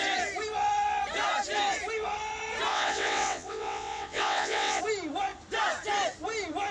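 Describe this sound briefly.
Protest crowd chanting slogans in unison, led by a man shouting into a handheld microphone.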